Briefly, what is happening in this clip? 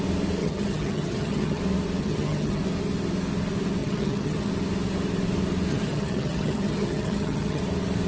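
TIG welding on stainless steel pipe: a steady hiss with an electrical hum from the arc and the welding machine.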